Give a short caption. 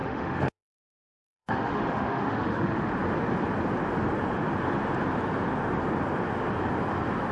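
Diesel semi trucks running and pulling through.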